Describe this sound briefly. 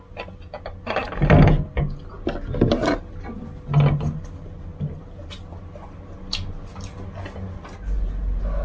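Oil sizzling in a frying pan as egg, dried shrimp and green onion are stir-fried, with the utensils scraping and clacking against the pan.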